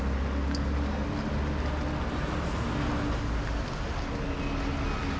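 Busy city street ambience: a steady low rumble of road traffic, with buses and cars passing.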